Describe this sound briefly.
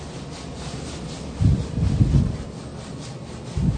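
Exfoliating scrub glove rubbing over skin lathered with Moroccan soap.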